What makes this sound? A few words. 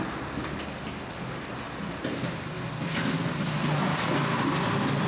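rustling material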